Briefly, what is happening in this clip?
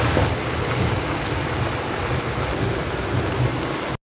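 Pancit noodles sizzling as they stir-fry in a wok, with a few sharp taps and scrapes of a wooden spoon against the pan.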